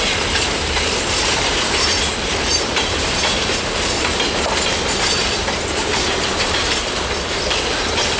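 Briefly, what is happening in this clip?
Freight train cars rolling past at close range: a steady rumble of steel wheels on rail with continual clicking over the rail joints.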